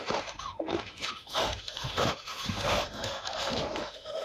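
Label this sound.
ice chewing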